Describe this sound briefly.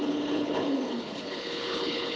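Radio-controlled Cat 374D model excavator running with a steady motor whine.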